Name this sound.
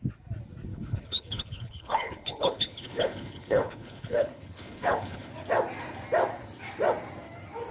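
dog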